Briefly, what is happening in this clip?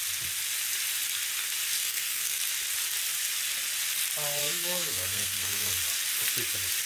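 Bone-in chicken thighs sizzling in hot garlic oil in a frying pan, starting suddenly as the meat goes in and frying steadily after.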